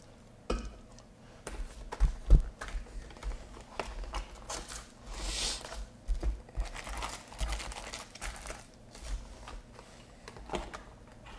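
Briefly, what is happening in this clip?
Hands rubbing and rustling against cardboard hobby boxes and foil card packs.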